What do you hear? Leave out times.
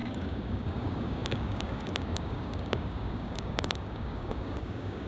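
Wood campfire of split logs burning in a fire pan: a steady hiss with scattered sharp crackles and pops.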